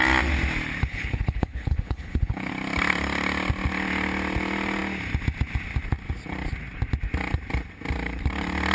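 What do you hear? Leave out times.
Honda TRX450R quad's single-cylinder four-stroke engine running hard, its pitch rising and falling repeatedly as the throttle is worked through the gears at speed. Heavy wind rumble and jolts on the onboard microphone come through underneath.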